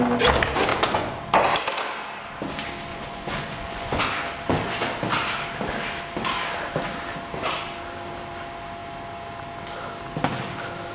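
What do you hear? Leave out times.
Irregular knocks and clicks of a door being handled.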